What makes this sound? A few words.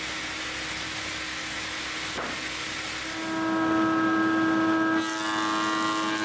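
planer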